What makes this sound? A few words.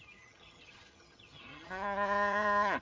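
cattle, rhino, gull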